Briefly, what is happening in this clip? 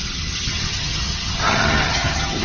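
Water running through a shower fitted with a new Moen cartridge, a steady hiss that starts suddenly when the water is turned back on.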